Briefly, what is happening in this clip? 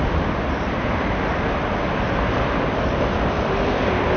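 Italian electric locomotive approaching on the curve.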